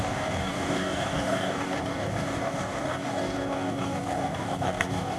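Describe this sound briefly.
An engine running steadily at an even idle.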